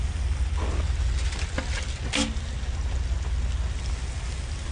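Chicken pieces sizzling faintly on a barbecue grill, with a single sharp clack about two and a half seconds in.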